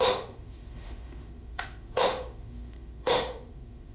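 Small hammer striking a steel probe pin set into a timber piling: three sharp strikes, each with a short metallic ring. Each strike sends a stress wave across the piling to start a Fakopp microsecond stress wave timer; the wave stops the clock at the probe on the far side.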